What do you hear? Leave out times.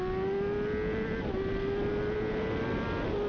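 2016 Kawasaki ZX-10R's inline-four, fitted with an Akrapovič exhaust, accelerating hard through the gears.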